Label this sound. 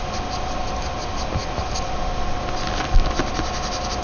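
pastel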